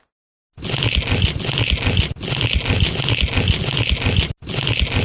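Loud, dense crackling and crunching noise that starts just under a second in and comes in three stretches with brief breaks between them.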